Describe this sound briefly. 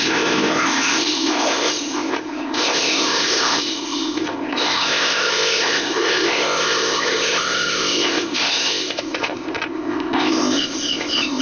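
Handheld electric jigsaw cutting a curved line through a wooden board.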